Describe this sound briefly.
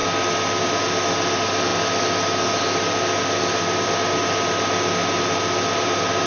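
CNC milling machine cutting an aluminium part under flood coolant: a steady spindle whine with the hiss of coolant spraying against the enclosure.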